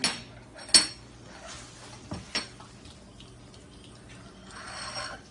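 A metal spoon clinking a few times against a bowl and a wooden floor as a puppy noses peanut butter off it; the loudest clink comes about a second in. Near the end there is a soft licking sound as the puppy licks the spoon.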